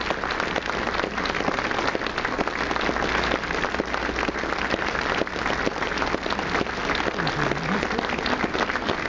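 Large audience applauding: dense, sustained clapping from many hands at a steady level.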